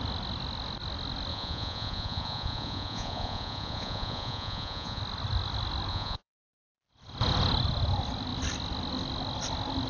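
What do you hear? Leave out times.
Steady high-pitched night chorus of crickets or katydids over a background hiss.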